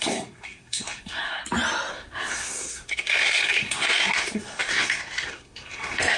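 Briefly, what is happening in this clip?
Sips from stemless glass tumblers, with scattered light clinks of glass.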